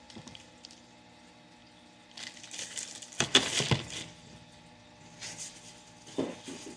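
Plastic sleeves crinkling and rustling, with a few light knocks of hard plastic CGC comic slabs being handled, in two short spells around the middle and near the end.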